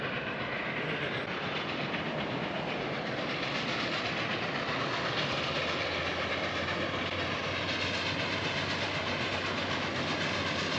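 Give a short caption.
Union Pacific Big Boy No. 4014 steam locomotive working across a trestle, heard as a steady rumble mixed with highway traffic passing below.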